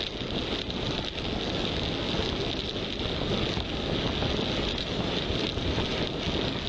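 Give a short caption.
Steady rush of wind over the microphone together with the tyres of a KTM Tombstone mountain bike running fast on tarmac during a downhill descent.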